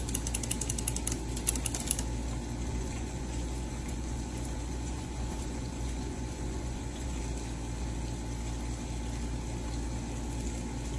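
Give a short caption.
Steady low hum of room noise.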